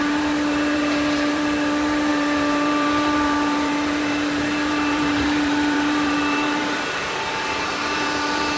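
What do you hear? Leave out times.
Robot vacuum cleaners running across a hardwood floor.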